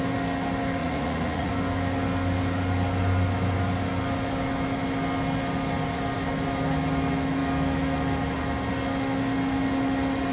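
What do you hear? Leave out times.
Doosan DCM 2740 CNC bridge mill running with its axes moving: a steady machine hum made of several held tones from its drives and pumps.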